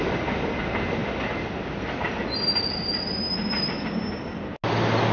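New York City subway B train of R68-type cars running along the rails with steady wheel noise, and a thin, high wheel squeal that rises slightly in pitch for about two seconds midway. Near the end the sound cuts off abruptly and is followed by a steady low hum.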